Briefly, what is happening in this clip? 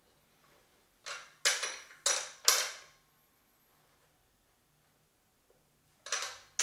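A metal wrench clicking and clinking against the bolts as they are tightened down on a weight bench's backrest.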